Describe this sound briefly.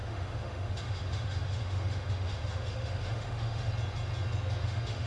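GE AC4400CW diesel locomotive approaching, its engine a steady low rumble that grows louder as it nears.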